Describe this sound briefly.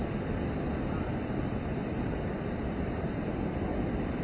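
Hot-air balloon's propane burner firing in two loud blasts.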